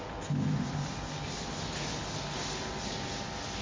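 A chalkboard eraser wiping chalk writing off a blackboard in quick back-and-forth strokes, about three or four a second.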